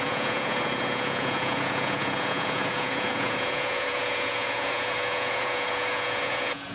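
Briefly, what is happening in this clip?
Ruwac Patriot Pro industrial dust-extraction vacuum running steadily, a loud rush of air with a steady motor whine.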